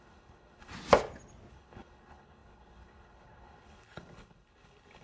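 A kitchen knife cuts through a whole onion and strikes a wooden cutting board in one sharp chop about a second in. Faint knocks and rustles follow near the end as onion pieces are dropped into a glass bowl.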